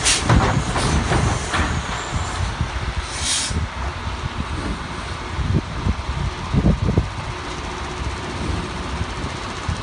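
Peterbilt garbage truck's automated side-loader arm setting an emptied cart down with a few sharp clunks, then a short hiss of the air brakes releasing about three and a half seconds in. After that the diesel engine rumbles steadily as the truck pulls away.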